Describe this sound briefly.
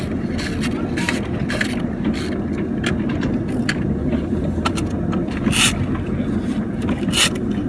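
Motorboat engine running as a steady low rumble, with fingers rubbing and tapping on the phone close to its microphone, giving frequent short clicks and scrapes.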